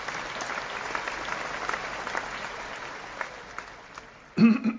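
Applause that slowly fades over about four seconds. Near the end a man clears his throat loudly.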